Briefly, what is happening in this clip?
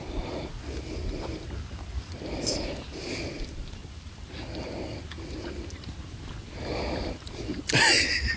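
Alpacas chewing feed taken from a hand, faint and irregular.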